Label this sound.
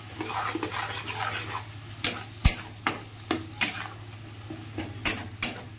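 spatula stirring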